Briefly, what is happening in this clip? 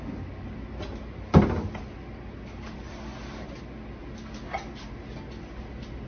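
Wooden kitchen cabinet doors being opened and shut, with a string of knocks and light clatter as things are handled on the shelves.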